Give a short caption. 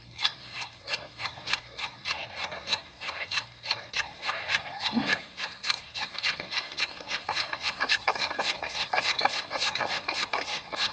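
Hand-cranked saag cutter chopping leafy greens and their stalks.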